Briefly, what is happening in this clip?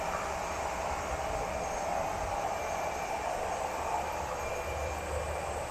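Cessna Grand Caravan's Pratt & Whitney PT6A turboprop engine and propeller heard from inside the cabin during taxi.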